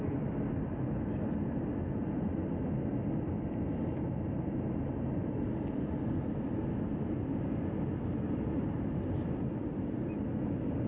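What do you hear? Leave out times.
Steady cabin noise of a jet airliner in flight, heard from a window seat beside the wing-mounted engine: an even, unchanging rush of engine and airflow sound, deepest in the low range.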